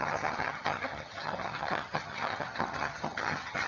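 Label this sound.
fire engine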